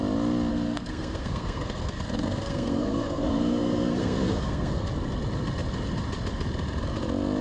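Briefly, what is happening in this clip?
Off-road motorcycle engine revving hard, its pitch climbing and dropping again and again as the rider accelerates and backs off through a trail section.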